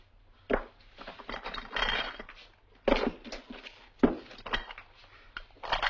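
Irregular clinks, knocks and short scraping noises of kitchen things being handled, with about five louder hits spread through and the busiest clatter near the end.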